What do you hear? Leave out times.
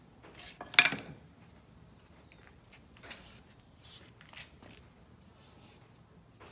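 A metal paint can being handled and its lid worked off, with short scraping and rubbing sounds.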